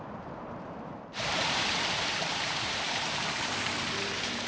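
Steady rushing of a mountain stream, which cuts in suddenly a little over a second in and drowns out a quieter low hiss.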